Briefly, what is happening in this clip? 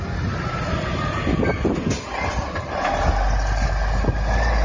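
Heavy diesel trucks driving past one after another.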